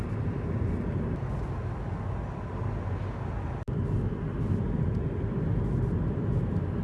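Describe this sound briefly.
Steady road and tyre noise inside the cabin of a Honda e electric car on the move, a low, even rumble.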